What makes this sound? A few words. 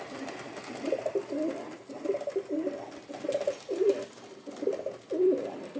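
pigeon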